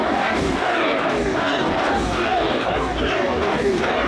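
Dense crowd of mikoshi (portable shrine) bearers shouting together as they carry the shrine, many voices overlapping in a continuous din.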